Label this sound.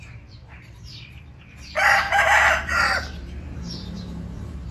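rooster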